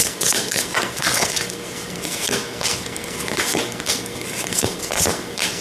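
Tarot cards being shuffled by hand and dealt onto a wooden table: faint, irregular soft clicks and slaps of card on card, with a small cluster near the end.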